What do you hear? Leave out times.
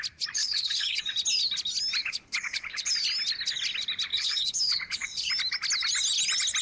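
A dense chorus of many small songbirds calling at once: overlapping chirps, falling whistled notes and rapid buzzy trills with no pause. It is a mixed 'noisy birds' recording of the kind played to lure wild birds in for catching.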